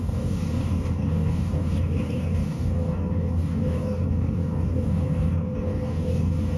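Domestic cat purring steadily, a low continuous rumble, while being stroked on the head.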